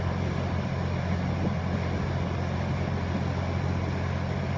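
Heavy equipment engine idling steadily, a low even drone.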